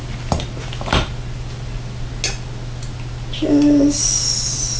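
Kitchen utensils and containers handled on a table during sandwich assembly: a few sharp clicks and taps spaced about a second apart, the loudest about a second in, over a steady low hum. About a second of high-pitched hiss follows near the end.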